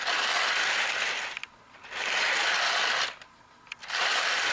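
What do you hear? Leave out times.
Plastic toy train wagons clicking and clattering as they are pushed and coupled by hand.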